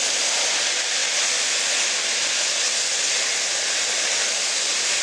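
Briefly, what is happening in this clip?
Steady sizzling hiss from a hot pan of stir-fried chicken and vegetables as egg noodles are tossed through it with a wooden spoon; the stove is off and the pan is still sizzling on its own heat.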